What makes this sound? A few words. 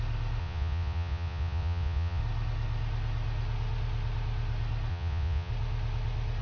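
car engine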